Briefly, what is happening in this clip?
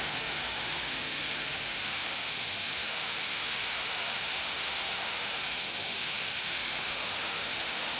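Hot-water pressure washer spraying a jet of water at close range onto a door: a loud, steady, dense hiss.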